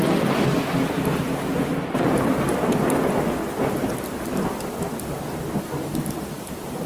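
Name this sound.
thunderstorm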